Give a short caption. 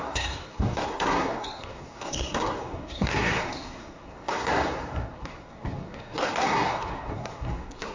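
Squash ball being struck by rackets and hitting the walls of a glass court in a fast rally.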